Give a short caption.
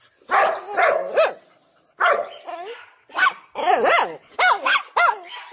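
A dog barking over and over in short, pitched barks.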